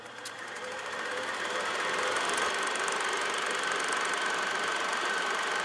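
Reel-to-reel film projector switched on and running: a steady mechanical clatter that builds up over about two seconds, then holds steady with a faint whine.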